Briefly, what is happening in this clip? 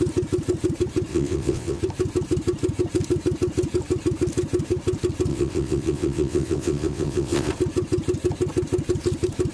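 Small gasoline engine of a motorized outrigger boat running steadily under way, with an even, rapid beat that holds the same pace throughout.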